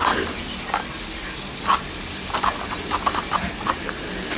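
Paintbrush dabbing wet glitter paint onto a plastic RC car body shell: a scattering of small, soft taps and sticky clicks, the loudest near the end.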